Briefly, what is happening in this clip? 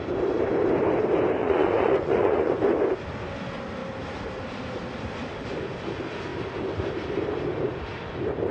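Jet engine noise of a Boeing 747-8F's four GEnx turbofans on final approach, passing close: a steady loud rush with a strong hum in the lower middle.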